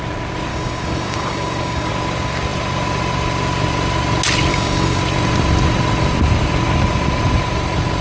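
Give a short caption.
A car engine runs with a low, steady hum that slowly grows louder.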